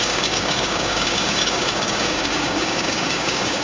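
Candy wrapping machine running slowly, giving a steady, even mechanical running noise.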